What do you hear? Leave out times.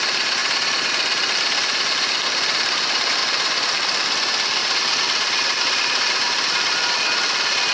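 Railroad crossing warning bell ringing steadily at a light-rail grade crossing with the red signals flashing and the gates down.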